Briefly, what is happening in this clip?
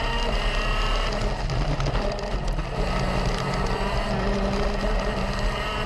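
Racing kart engine running hard at high revs through the laps, its pitch rising and falling with the throttle.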